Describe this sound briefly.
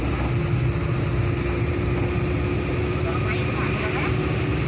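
Vehicle running along a hill road, heard from inside the cabin: a steady low engine and road rumble.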